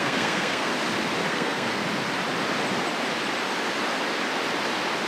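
Steady, even outdoor hiss of open-air ambience by the shore, cutting off suddenly to silence near the end.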